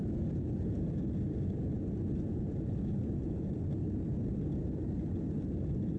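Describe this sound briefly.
Airbus A330-200 airliner's jet engines heard from inside the cabin as the aircraft moves on the ground.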